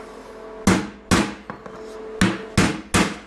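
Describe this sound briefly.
A hammer striking a punch held on a flat board, marking hole positions for drilling.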